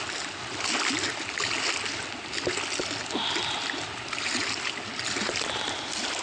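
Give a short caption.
Small waves on a choppy reservoir lapping and splashing at the bank.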